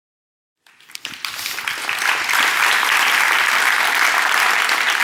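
Audience applauding, starting about a second in, swelling to a steady clatter of many hands and dying away near the end.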